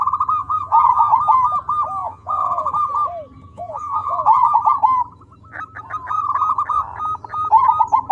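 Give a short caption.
Crossbred zebra dove (perkutut krosing) cooing: phrase after phrase of quick, rolling coo notes.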